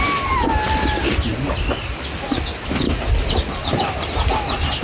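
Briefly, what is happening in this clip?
Farmyard chickens clucking.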